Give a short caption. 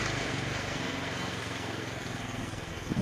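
A distant motor vehicle's engine drones steadily and slowly fades away.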